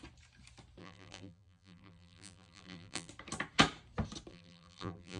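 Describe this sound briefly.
Handling of a cellophane-sealed perfume box, the seal being picked at.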